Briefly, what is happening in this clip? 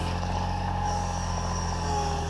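Takeuchi TB014 mini excavator running steadily up close, a low diesel hum with a steady whine over it as the boom and bucket are worked.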